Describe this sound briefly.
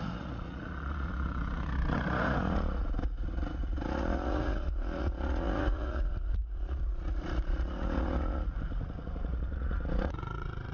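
Yamaha YZ250F motocross bike's four-stroke single-cylinder engine revving up and down repeatedly as it accelerates over loose gravel, heard from the rider's helmet with wind rumbling on the microphone.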